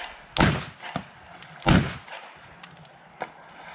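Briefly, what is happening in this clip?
Three shotgun shots fired in quick succession at ducks on the wing.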